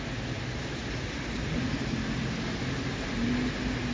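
Steady rain falling on wet asphalt, an even hiss.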